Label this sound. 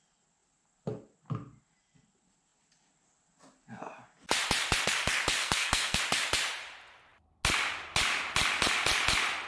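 gunshot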